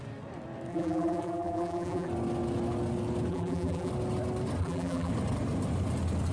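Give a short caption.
Pontiac GTO Pro Stock drag car's engine running loudly and steadily at the drag strip with a dense, heavy rumble.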